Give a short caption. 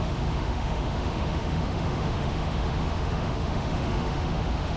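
Helicopter in flight: a loud, steady drone of rotor and engine noise with a low hum underneath.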